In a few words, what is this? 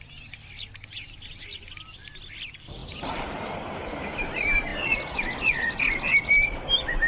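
bird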